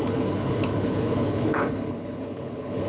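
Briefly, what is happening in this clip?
Chicken broth at a steady rolling boil in an open electric multicooker bowl, bubbling continuously.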